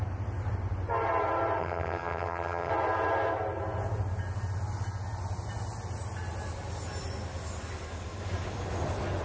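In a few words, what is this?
freight train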